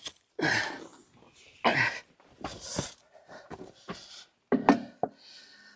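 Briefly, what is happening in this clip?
A person panting and grunting with effort, with sharp metal clinks and knocks in between, as of heavy steel parts being lifted and handled.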